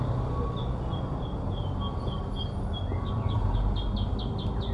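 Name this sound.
songbird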